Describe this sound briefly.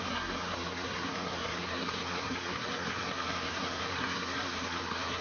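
1996 Ford F-250's 7.3 L Powerstroke turbo-diesel V8 idling steadily.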